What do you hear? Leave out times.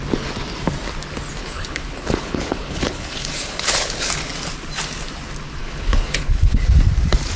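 Close-up handling noise of packing a bicycle: bag fabric rustling, cords being pulled through and tied, and light clicks and knocks from buckles and the metal rear rack.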